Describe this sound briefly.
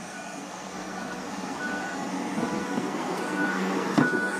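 A 6-tonne Komatsu rubber-tracked dumper running on hydraulic hi-rail wheels along the rail.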